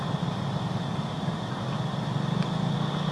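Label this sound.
traffic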